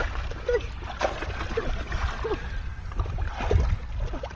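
Hands working in wet mud and muddy water, squelching and sloshing again and again while groping for a fish in a flooded hole.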